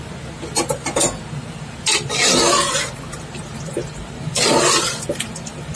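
A metal ladle stirring cooked rajma (kidney beans in gravy) in an opened pressure cooker. A sharp clink against the pot comes just after the start, then a few light clinks and longer wet, sloshing stirring strokes through the thick gravy.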